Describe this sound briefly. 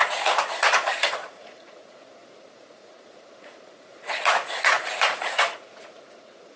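Aldebaran NAO humanoid robot walking in short bouts: a quick clicking clatter of its steps and joints on the hard floor.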